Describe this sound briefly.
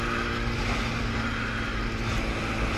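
Sport motorcycle engine heard from the rider's seat on the move.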